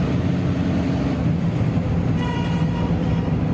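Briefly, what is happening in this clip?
City traffic heard from inside a moving bus.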